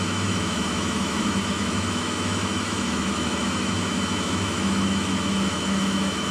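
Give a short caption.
Pressure washer running, its lance jetting water onto an alloy wheel to rinse it: a steady motor hum and a high whine under the hiss of the spray.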